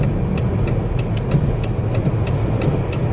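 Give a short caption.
A 2023 Jeep Compass e-Hybrid, with a 1.5-litre four-cylinder mild-hybrid petrol engine, driving with a steady low rumble of engine and tyres. Faint light ticks run over it at a fairly even pace.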